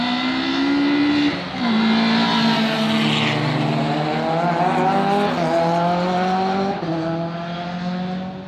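Several rallycross cars racing past, their engines revving hard. The engine pitch drops sharply twice, at gear shifts, and the sound fades near the end.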